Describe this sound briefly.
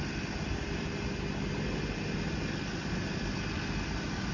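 An EMD GP38-2 diesel-electric locomotive with its 16-cylinder two-stroke EMD 645 engine runs steadily with a low, even drone. Fainter steady tones sit above it.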